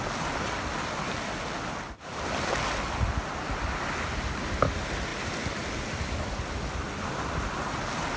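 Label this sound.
sea water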